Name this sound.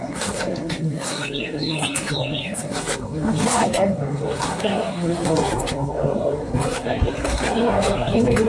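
ambience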